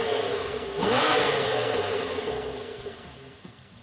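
2013 Porsche 991 Carrera S's 3.8-litre flat-six, breathing through a Fister aftermarket sport exhaust, free-revved twice while standing. The first rev peaks right at the start and a second sharper one comes about a second in, its pitch sinking slowly back to a steady idle over the next two seconds.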